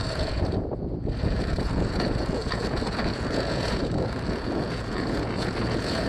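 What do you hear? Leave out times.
Steady wind buffeting the microphone over the rush of water along a sailboat's hull.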